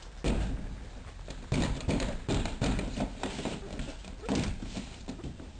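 A person thrashing inside a small plastic-panelled greenhouse: a run of thumps and knocks against the panels, about eight strong ones in four seconds, with wordless vocal cries among them, acted as choking on gas.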